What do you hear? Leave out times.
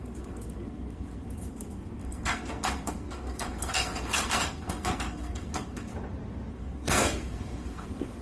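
Metal draw latch on a diesel heater's case being worked and clamped shut: scattered light clicks and rattles of the metal clip.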